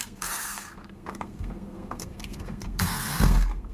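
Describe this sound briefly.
Corded electric screwdriver driving screws into a graphics card, running in three short bursts.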